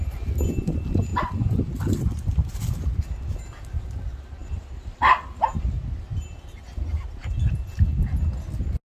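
Dogs playing together, with one giving a short, sharp bark about halfway through and a fainter one earlier, over a steady low rumble. The sound cuts out shortly before the end.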